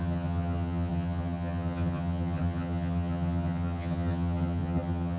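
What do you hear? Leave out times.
Tugboat engine running steadily while moving the barge, a loud low drone with a constant hum.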